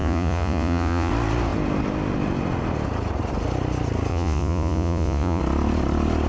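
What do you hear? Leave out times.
Race ATV's engine running hard along a dirt trail, its revs rising and falling again and again with the throttle.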